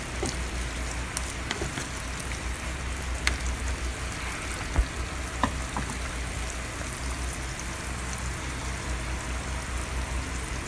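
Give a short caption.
Green mango pickle cooking in a pan of spiced oil, sizzling steadily, with a few single sharp clicks scattered through it and a steady low hum underneath.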